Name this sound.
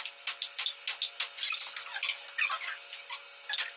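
table tennis ball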